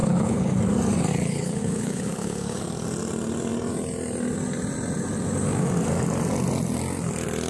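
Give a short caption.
Several racing go-kart engines running hard as the karts lap and pass, their pitch rising and falling as they slow for the corner and accelerate out of it, swelling louder as karts come close.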